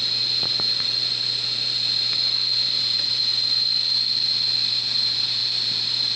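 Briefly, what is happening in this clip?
Steady low hum and hiss with a constant high-pitched whine.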